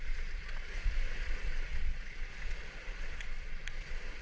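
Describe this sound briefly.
Riding noise on a Kymco Like 125 scooter on a wet road: a steady rush of wind and tyre spray over a low rumble.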